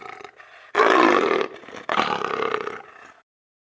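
Two long roaring animal calls, the first about a second in and the louder, the second about two seconds in, with a fainter sound just before them.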